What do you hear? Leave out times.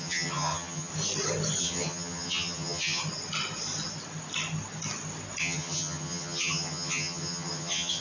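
Close-miked eating: irregular wet clicks and smacks of chewing with the mouth, along with fingers squishing and mixing rice and curry on a plate. A low steady hum runs underneath.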